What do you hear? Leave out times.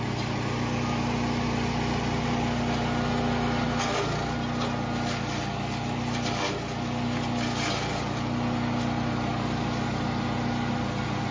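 TK100WC chipper/shredder running steadily under engine power.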